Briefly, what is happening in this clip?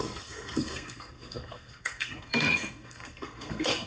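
Eating at a table: spoons and chopsticks clinking and scraping against ceramic bowls and a shared frying pan, with quiet chewing. The clinks come scattered.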